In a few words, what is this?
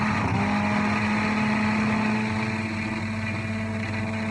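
blender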